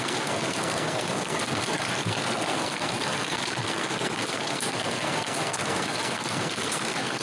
Nida, Lithuania - Art Colony Rooftop
Recordist: Ribbet Malone
Description: On the rooftop of the Nida Art Colony. Rain drops, far away construction sounds, cars in the distance and people passing under the bridge. Recorded with ZOOM H2N Handy Recorder.
4 August 2016, 16:33